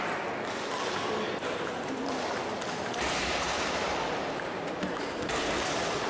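Table tennis ball being served and struck, with sharp clicks off the bats and table at irregular intervals over steady hall noise.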